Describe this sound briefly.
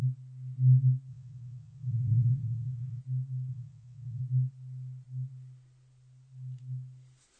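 A tuning fork humming on a low, steady note, swelling and fading in uneven pulses close to the microphone.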